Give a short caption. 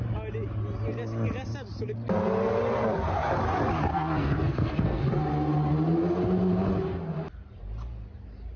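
Rally car engines run loud and hard as the cars pass. The engine note climbs and drops over and over as each car accelerates up through the gears.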